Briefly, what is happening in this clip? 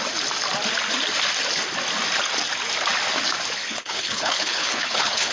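Water splashing and sloshing, a constant churn of many small splashes, with people's voices faintly in the background.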